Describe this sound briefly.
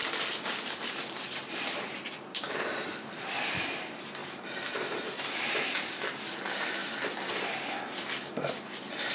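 Thin disposable surgical gloves rustling and stretching as they are pulled onto the hands, with a few light knocks in between.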